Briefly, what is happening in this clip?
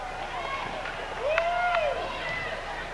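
Spectators' voices in a school gymnasium, mixed chatter.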